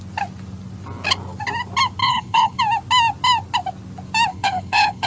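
A quick series of short, squeaky animal calls, about three a second, each bending up and then down in pitch, over a low steady hum.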